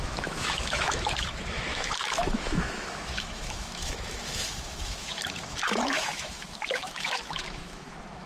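Short, irregular splashes and sloshes of water, the loudest about five and a half seconds in.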